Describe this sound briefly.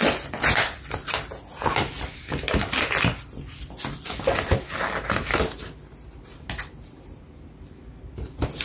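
White tissue paper rustling and crinkling as it is pulled out of a cardboard box and handled.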